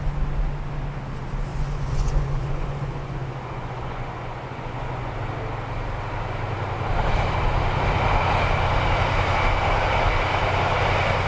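Class 68 diesel locomotive, with its Caterpillar V16 engine, hauling a TransPennine Express train up the line, a low steady rumble that grows louder about seven seconds in as the train passes below, with a faint high whine over the engine and wheel noise.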